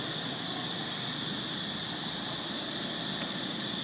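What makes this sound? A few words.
insects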